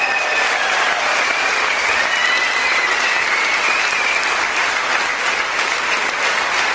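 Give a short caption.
An audience applauding.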